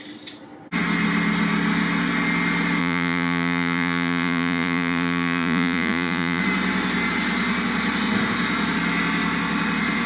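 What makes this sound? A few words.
sharpening machine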